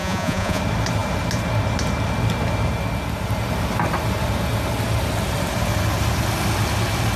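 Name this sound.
stir-fry sizzling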